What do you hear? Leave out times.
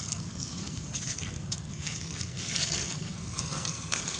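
Dry leaf litter crunching and rustling in irregular bursts, over a steady low background rumble.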